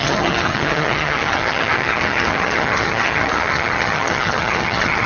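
An audience applauding: dense, steady clapping that thins out near the end.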